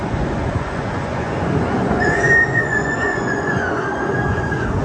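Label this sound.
amusement ride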